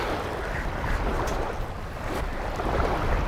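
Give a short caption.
Small waves lapping and washing onto a sandy bay shore, with wind on the microphone.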